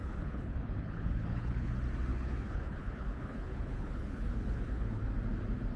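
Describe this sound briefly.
Steady city road traffic: a low rumble of cars, with vehicles passing.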